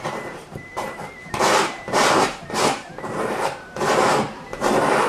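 Bristle paintbrush scrubbing oil paint onto a stretched canvas: a series of rough rubbing strokes, about two a second.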